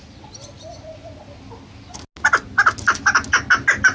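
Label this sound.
partridge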